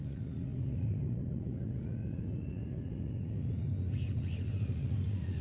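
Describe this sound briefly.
Electric motor of a Kyosho Fazer 2WD RC car on a 4S Kyosho Inferno system, whining as it drives on asphalt.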